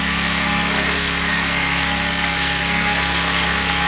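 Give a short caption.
Pressure washer running steadily.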